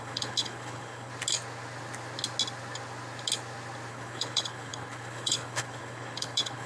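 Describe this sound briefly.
Wooden grasshopper escapement clock ticking.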